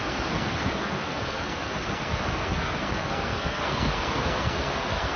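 Small waves breaking and washing up a sandy beach, a steady rushing surf, with wind buffeting the phone's microphone.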